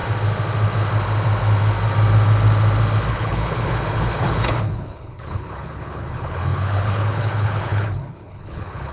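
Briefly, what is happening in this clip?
Towboat's engine running steadily under load while it tows a sailboat on a line.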